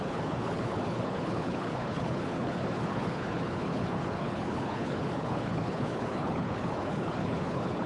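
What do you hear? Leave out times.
Steady mining-site machinery ambience: a dense, even rumble and hiss with no single event standing out.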